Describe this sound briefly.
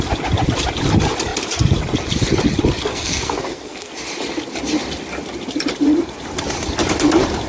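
Domestic pigeons cooing in short low calls, with occasional brief flutters of wings as birds take off and land.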